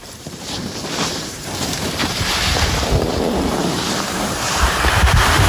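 Wind buffeting a phone's microphone while skiing downhill, over the hiss of skis sliding on snow. It builds from about one and a half seconds in, with heavier low gusts near the end.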